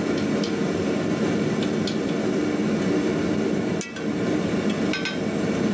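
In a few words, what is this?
hammer on anvil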